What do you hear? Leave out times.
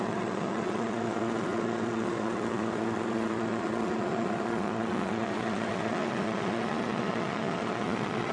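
Diesel engines of heavy rescue fire trucks running steadily as the trucks drive slowly past, with a steady engine hum whose pitch shifts as one truck gives way to the next.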